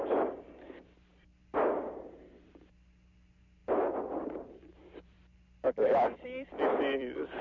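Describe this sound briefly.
Crew voices on the space shuttle's radio intercom loop, coming in several short, unclear bursts with a narrow, telephone-like sound.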